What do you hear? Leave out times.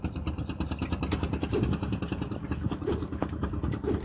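Small boat engine idling with a rapid, even putter.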